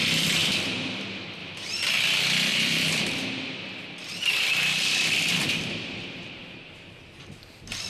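Power impact wrench tightening bolts along the seam between a steel tower silo's wall plates, in repeated bursts: one under way at the start, others about one and a half seconds in, halfway through, and near the end.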